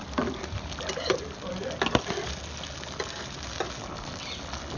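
Wooden spoon stirring egg-battered fish pieces in a simmering tomato broth in a stainless steel pot, with a few sharp knocks of the spoon against the pot over a steady hiss.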